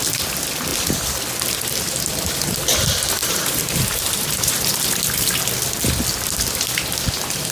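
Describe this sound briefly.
Hurricane rain falling steadily, with many separate drops striking close by as quick ticks.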